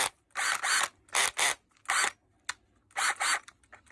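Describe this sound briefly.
Makita DDF453 cordless drill-driver run in about a dozen short trigger bursts with its chuck gripped by hand, the rebuilt gearbox's torque clutch ratcheting as it slips. This is a test of the repaired clutch, which works.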